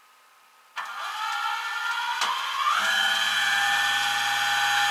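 Flatbed tow truck's hydraulic bed machinery running as its levers are worked. Mechanical noise starts suddenly about a second in, and a sharp click comes a little past the middle. Then a whine rises in pitch and holds steady over a low hum.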